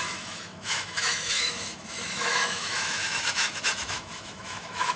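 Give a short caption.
Sheet-metal pizza peels scraping and sliding over a floured wooden cutting board as a raw pizza is worked from one peel onto another. The scraping is irregular.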